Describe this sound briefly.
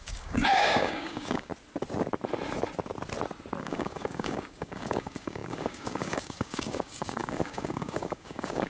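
Footsteps crunching in snow, broken by several loud, short breathy sounds.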